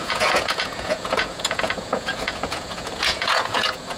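Irregular plastic clicks and rattling as wires and a plug connector are worked loose by hand inside a Telefunken CR100 radio cassette recorder's chassis, with a louder burst of scraping and rustling about three seconds in.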